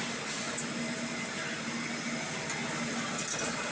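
Steady mechanical hum and whir of an IKEA self-serve soft ice cream machine dispensing soft serve into a cone, with a few light clicks.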